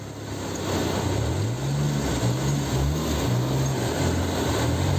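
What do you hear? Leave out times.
Road traffic in heavy rain on a flooded street: vehicle engines running and revving up and down over a steady hiss of rain and water.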